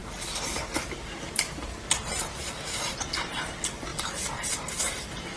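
Eating sounds from a spicy hot pot: chewing with many small crunches and clicks, and chopsticks now and then tapping the food container.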